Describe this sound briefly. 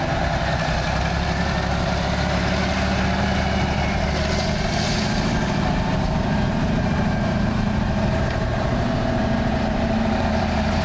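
Caterpillar 988 wheel loader's diesel engine running steadily as the loader works in shallow water.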